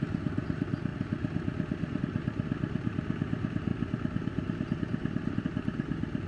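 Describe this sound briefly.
Kubota ZT120 single-cylinder diesel engine of a two-wheel tractor pulling a loaded trailer, running steadily with fast, even firing pulses.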